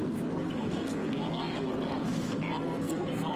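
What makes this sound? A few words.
race car engines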